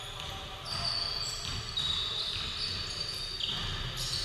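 Basketball game on a hardwood gym court: the ball bouncing and players' feet moving, with high squeaky tones running through.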